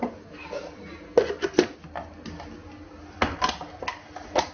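Sharp plastic clicks and knocks, about ten spread through, as a countertop blender's jar and lid are handled and fitted onto the motor base.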